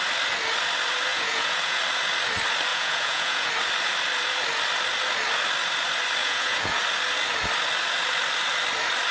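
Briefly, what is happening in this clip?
Corded electric drill mounted in a drill stand running at speed while drilling holes in wooden pieces.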